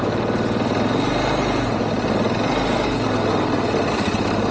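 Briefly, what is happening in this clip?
Quad (ATV) engine running steadily as the four-wheeler drives slowly up a snowy driveway.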